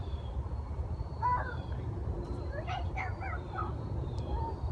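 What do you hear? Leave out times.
Outdoor ambience: a high, short chirp repeating steadily.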